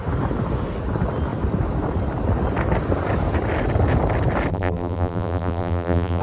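Heavy wind buffeting the microphone of a camera moving along a road, over low road and traffic noise, with a few crackles between about two and a half and four and a half seconds in.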